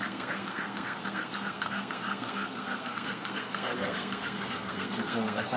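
Micro exotic bully dog panting in a fast, even rhythm, over a low steady hum.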